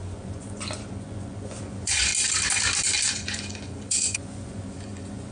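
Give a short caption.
Long-handled spoon stirring a drink in a tall glass: a few single clinks and knocks.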